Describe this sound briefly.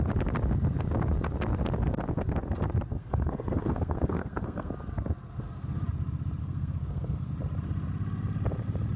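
2005 Suzuki Boulevard C50's 805cc V-twin engine under way.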